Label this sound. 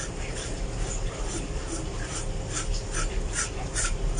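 brush scrubbing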